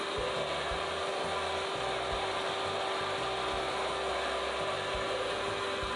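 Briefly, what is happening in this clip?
Countertop electric blender running steadily, grinding red chilies with water into a smooth paste.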